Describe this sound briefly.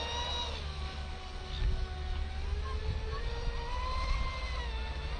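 Brushless electric motor of a TFL Pursuit radio-controlled racing boat on 6S power, whining loudly as the boat speeds across the water, its pitch rising and falling again and again with the throttle.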